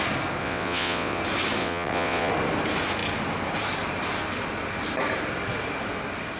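Aerosol can of copper grease spraying onto a wheel hub bearing's seating and threads: a series of short hisses about a second apart, then one sharp click about four and a half seconds in.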